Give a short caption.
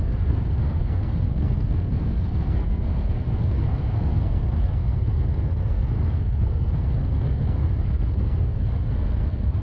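Honda VFR800F sport-touring motorcycle cruising at freeway speed, about 120 km/h in sixth gear: a loud, steady rush of wind buffeting the microphone, with the V4 engine and road noise running underneath.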